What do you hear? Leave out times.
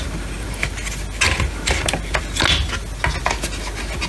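Handling noise from hands fitting a trigger switch and tucking wires into the plastic housing of a cordless circular saw: light rubbing and scraping with scattered sharp plastic clicks and knocks.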